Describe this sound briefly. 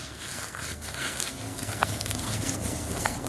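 Close-miked ASMR trigger sounds.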